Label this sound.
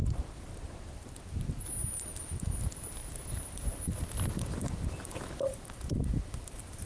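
wood fire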